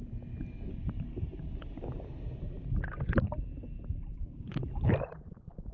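Low rumbling wind and water noise around a small fishing boat, with a few short knocks about three and five seconds in.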